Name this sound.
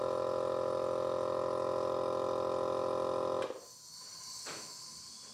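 vacuum pump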